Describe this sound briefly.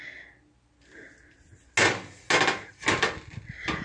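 A metal baking sheet is taken out of the oven and set down on an electric stovetop.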